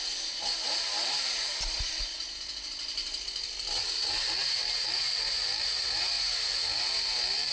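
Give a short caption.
Gas chainsaw cutting into the wooden boards and framing of a shack.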